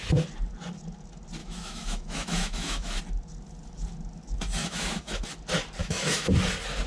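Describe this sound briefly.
Hands handling a taped foam wing core on a workbench: scattered rubbing and rustling of hands on foam and masking tape, with a few sharp knocks.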